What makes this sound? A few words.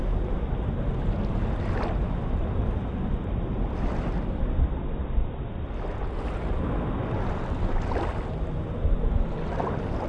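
water waves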